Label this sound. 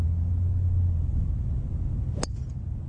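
golf club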